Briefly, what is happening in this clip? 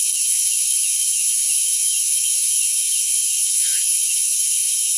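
Steady high-pitched chorus of night insects.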